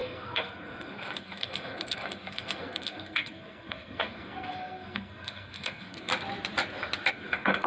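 Wooden rolling pin knocking and clicking on a marble rolling board as maize-flour dough is rolled out: irregular light clicks and taps, with a few louder ones near the end.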